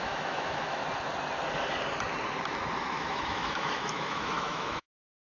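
Steady outdoor background hiss with a few faint, short high clicks in the second half. It cuts off suddenly to silence about five seconds in.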